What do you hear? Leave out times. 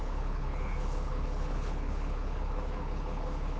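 Cummins ISLe8.9 diesel engine and ZF six-speed automatic gearbox of an Alexander Dennis Enviro500 double-decker bus, heard from inside the passenger cabin while the bus runs at a steady speed. The drone holds one pitch without revving up or down.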